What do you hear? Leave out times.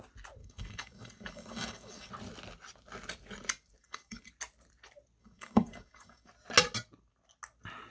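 Close-up chewing and crunching of fried, breaded chicken katsu, made up of irregular mouth clicks and short crisp crunches.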